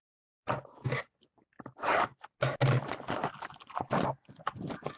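Trading cards and their packaging being handled by hand: a run of irregular crinkling and scraping rustles as cards are slid and shuffled through the fingers.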